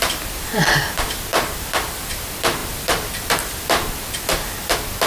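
Clock ticking steadily, about three ticks a second, in a quiet room.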